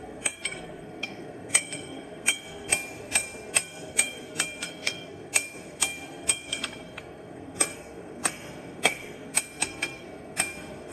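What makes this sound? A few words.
hammer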